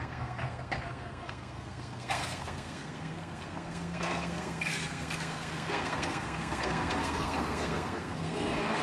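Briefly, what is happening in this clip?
Diesel engines of two tracked demolition excavators, a Komatsu and a Caterpillar 325C, running steadily under load. Over the engines comes a continuous irregular clatter of concrete and masonry rubble cracking and crunching as the shear and the hydraulic breaker work it.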